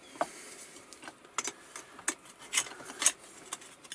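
Sheet-metal tender side being slid and fitted into the steel angle of a bending jig: a string of irregular light metallic clicks, taps and scrapes as the sheet is pushed and settled into place.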